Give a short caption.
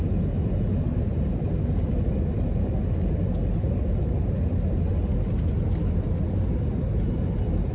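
Steady, loud cabin rumble inside a jet airliner, from the engines and the airflow.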